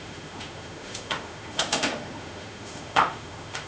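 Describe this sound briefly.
Wooden papermaking mould and bamboo screen being handled over a vat of wet pulp: water drips and splashes off the frame, with light clicks and knocks of the wood.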